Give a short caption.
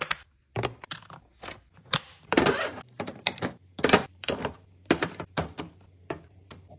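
Plastic food containers and yogurt cups being handled and set into fridge drawers: a steady run of light clicks and taps, with snaps of container lid latches and a few louder plastic clatters, over a faint low hum.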